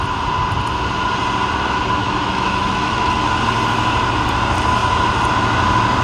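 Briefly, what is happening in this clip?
Freightliner Class 66 diesel locomotive's two-stroke V12 engine running as it passes.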